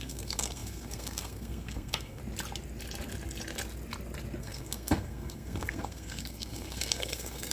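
Boiling water poured from a kettle into a pressure cooker of stewing beef ribs, splashing into the broth, while a silicone spatula stirs and taps against the pot. There is a single sharper knock about four and a half seconds in.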